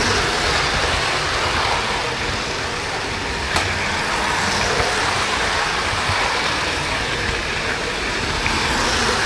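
Model railway trains running on track, heard from a camera riding on one of them: a steady rolling rumble and hiss of wheels on rails, with one sharp click about three and a half seconds in.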